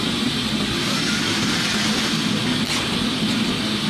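Steady noisy background rumble with a low hum, broken by two brief sharp clicks near the end.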